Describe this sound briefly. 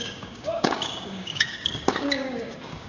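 Tennis rally on a hard court.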